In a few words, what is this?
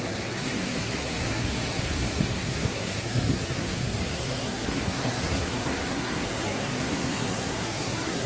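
waterfall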